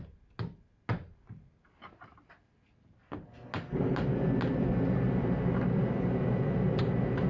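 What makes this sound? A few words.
hammer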